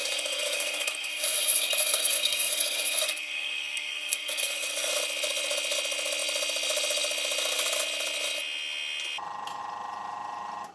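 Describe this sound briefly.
Drill press running, spinning a plywood pulley blank on a threaded-rod arbor while a hand-held tool is pressed against its rim, rubbing and scraping a V-groove into the wood.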